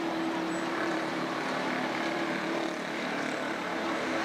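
City street traffic at a busy crossing: a steady wash of road noise with a vehicle engine's low, even hum, which eases after about three seconds.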